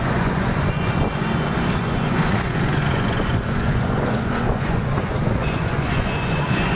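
Motorcycle engines running steadily among many riders, with wind rushing over the microphone of a moving motorcycle.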